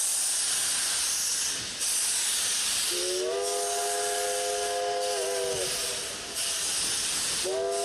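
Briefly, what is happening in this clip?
Steam locomotive hissing loudly as steam blasts from its open cylinder cocks.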